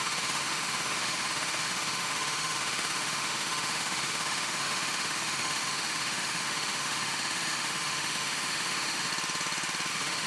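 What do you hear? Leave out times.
Weima WM 900 walk-behind tiller's 7 hp engine running steadily under load while its rotary tines work hard, compacted soil.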